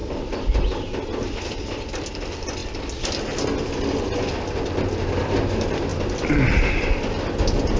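Water pattering from a hose-fed outdoor camp shower head, with a fault in the supply hose not yet found. A low thump about half a second in and a brief falling sound about six and a half seconds in.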